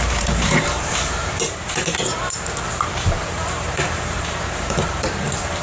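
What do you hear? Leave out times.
Irregular light clicks, some in quick clusters of three or four.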